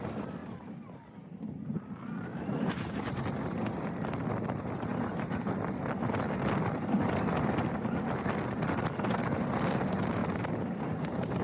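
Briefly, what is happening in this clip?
Slinky Dog Dash roller coaster train running along its steel track.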